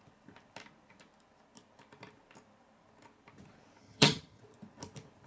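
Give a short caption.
K'nex plastic rods and connectors being handled and clicked together, a run of irregular small clicks and rattles with a few sharp, louder snaps as pieces lock into place.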